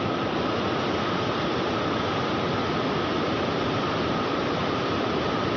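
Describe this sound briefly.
Water spilling over a stepped river weir, a steady, even rushing with no change in level.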